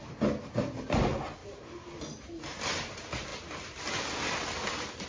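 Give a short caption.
A cardboard package being handled and opened: a few sharp knocks.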